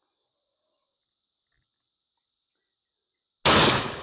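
Steady high drone of insects, then about three and a half seconds in a single shotgun shot: a 3.5-inch 12-gauge single-shot (NEF Pardner SB1, cylinder bore) firing a 1-ounce slug over 80 grains of homemade black powder. The report is very loud and trails off over more than a second.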